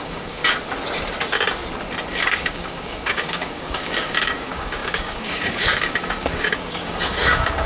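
A bicycle rattling and clicking while it is ridden over a rough surface, the clicks coming irregularly, with a steady low rumble underneath.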